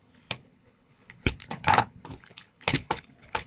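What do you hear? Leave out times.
Irregular clicks and taps of hands working on a plastic switchboard with a screwdriver: metal on terminal screws, wire and plastic, in uneven bursts.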